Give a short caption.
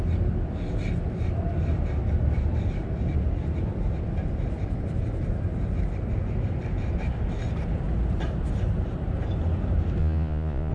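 Wind buffeting a small action-camera microphone: a steady low rumble that rises and falls, with faint ticking above it.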